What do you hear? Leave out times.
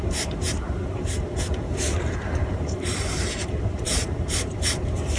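Black Sharpie marker drawing short lines on a paper flower petal.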